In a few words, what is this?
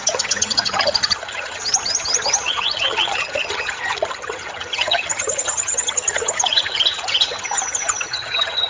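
songbird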